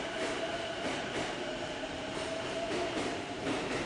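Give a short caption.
Electric commuter train of the Keihin-Tohoku Line pulling out of the station, its traction motors whining in tones that rise in pitch as it gathers speed.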